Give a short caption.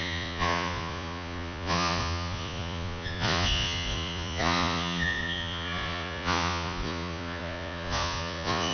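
Badminton rally.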